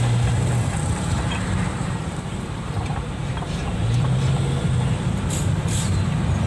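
Honda car's road and engine noise heard inside the cabin while driving in traffic: a steady low rumble, with a deeper engine hum swelling twice. A couple of faint clicks about five seconds in.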